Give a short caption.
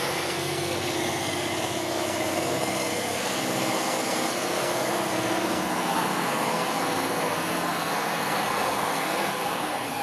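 Diesel engine of a 2003 Mack CH613 tandem-axle day cab tractor running as the truck drives around. It fades as the truck pulls away and grows louder again as it comes back, with a high whine that falls in pitch and later rises.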